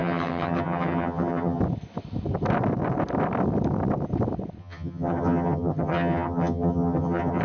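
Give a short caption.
Wind buffeting the camera microphone in uneven gusts, with footsteps on asphalt beneath it.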